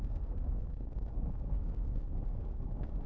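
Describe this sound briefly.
Car driving along: a loud, steady low rumble of road and wind noise.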